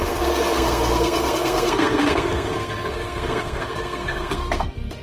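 Cordless right-angle drill running a 3/4-inch hole saw into the top of a rear suspension lower control arm, a steady motor whine that stops near the end. A few sharp clicks about two seconds in.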